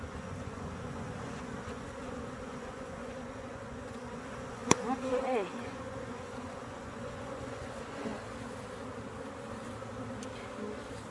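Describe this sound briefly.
Honey bees buzzing around an open hive, a steady hum.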